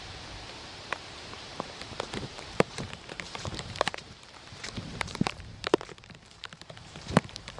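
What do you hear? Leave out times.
Plastic bag wrapped over a camcorder crinkling and crackling against the microphone in wind and rain: many sharp, irregular crackles over a steady hiss.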